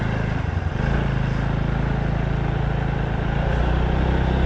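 Small two-wheeler engine running at low road speed as the bike pulls away, with a brief dip in the engine note about a second in before it settles to a steady pitch.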